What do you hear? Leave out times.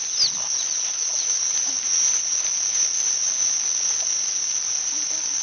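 Steady, high-pitched drone of a chorus of insects.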